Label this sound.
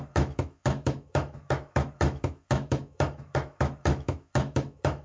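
knocking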